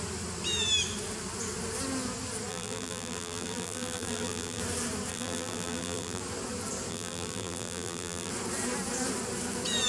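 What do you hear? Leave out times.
Honeybees buzzing steadily as they fly in and out at the entrance of a nucleus hive.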